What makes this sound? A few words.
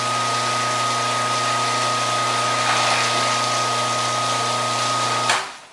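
food processor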